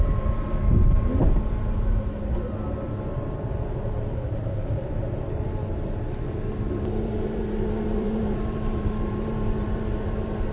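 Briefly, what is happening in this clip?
Steady low rumble and drone of a vehicle engine idling close by.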